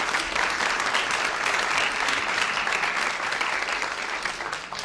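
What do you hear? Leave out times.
Audience applauding.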